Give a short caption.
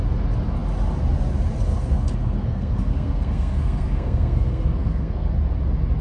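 Steady low road and engine rumble inside the cabin of a moving car.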